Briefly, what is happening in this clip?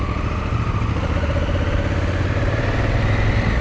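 Honda Africa Twin 1000's parallel-twin engine under way, its pitch climbing as it pulls through a gear and dropping sharply at each shift, several times over, over a steady low wind rumble on the microphone.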